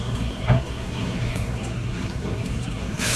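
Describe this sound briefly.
Bathroom tap running into a sink.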